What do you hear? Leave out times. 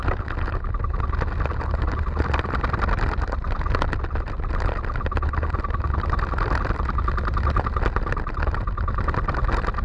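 Small outrigger fishing boat's engine running steadily at sea.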